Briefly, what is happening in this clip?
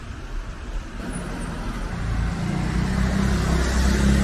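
A motor vehicle drives past close by on a city street.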